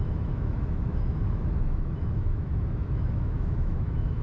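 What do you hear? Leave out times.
Steady in-cabin drone of a Kia Sonet's 1.5-litre four-cylinder diesel and its tyres at expressway speed.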